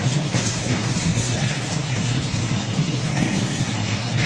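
Farm machinery, a tractor-driven wheat thresher or its tractor, running steadily with a low rumble.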